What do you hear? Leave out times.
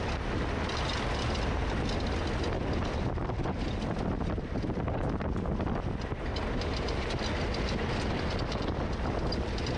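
Safari vehicle driving, with a steady rumble and the body rattling and clattering over a rough track. Wind buffets the microphone.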